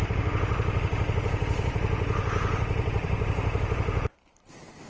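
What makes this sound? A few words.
motorcycle engine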